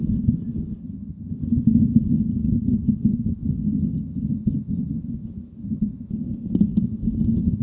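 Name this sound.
microphone grille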